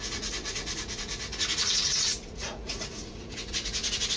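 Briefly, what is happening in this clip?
Hand sanding: sandpaper rubbed back and forth in quick strokes over a putty-filled seam on a 3D-printed plastic part, smoothing the filler ridge flush.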